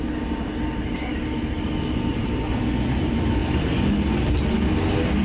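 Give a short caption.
South Western Railway Class 455 electric multiple units running through the station: a steady rumble of wheels and motors with a held tone.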